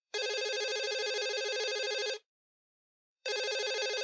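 Telephone ringing with a trilling bell tone: a ring of about two seconds, a pause of about a second, then a second ring.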